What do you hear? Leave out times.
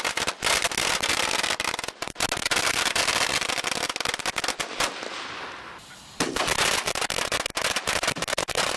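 A string of firecrackers going off as a rapid, continuous crackle of bangs.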